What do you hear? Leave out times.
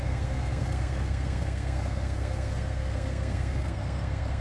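Volvo VNL780 semi truck's diesel engine and road noise, heard from inside the cab while cruising at steady speed: a steady low rumble with a few faint ticks.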